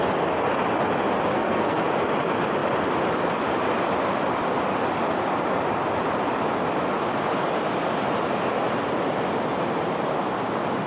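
Steady rush of fast-flowing water, even and unbroken, slowly growing quieter.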